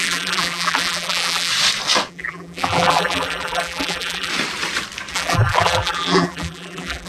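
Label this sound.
bubble wrap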